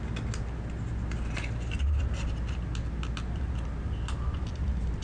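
Aluminium foil being crinkled and pressed down over a small circuit board as a heat shield: scattered, irregular crackling clicks over a low steady hum.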